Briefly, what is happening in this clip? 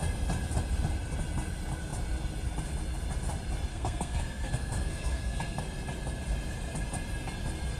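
Loaded freight train of open-top gondola wagons rolling past at speed: a steady heavy rumble with the wheels clattering over the rail joints.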